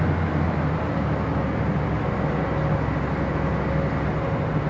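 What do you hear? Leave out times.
Steady low drone of heavy port machinery running.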